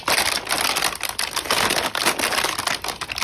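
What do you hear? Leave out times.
Scissors cutting through a plastic blister pack and its card backing, with the clear plastic film crackling and crinkling.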